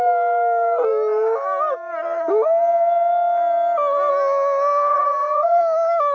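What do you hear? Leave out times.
Two wolves howling together, their long howls overlapping at different pitches, gliding up and down and holding steady notes.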